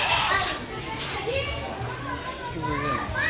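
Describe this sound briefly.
Many voices of children and adults chattering and calling over one another.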